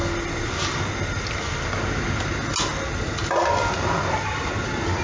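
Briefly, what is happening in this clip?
A stainless steel sieve clinking in a steel plate: a few light metallic knocks, a short ring after some, as a bowl of gram flour is tipped into it for sifting.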